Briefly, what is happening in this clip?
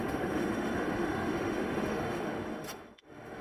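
Hammer striking a red-hot 7-inch common nail on an anvil, in quick runs of blows with short pauses between, each blow ringing brightly off the anvil.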